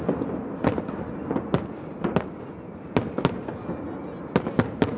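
Aerial firework shells bursting in quick, irregular succession: about a dozen sharp bangs over six seconds, with a continuous din of further bursts between them.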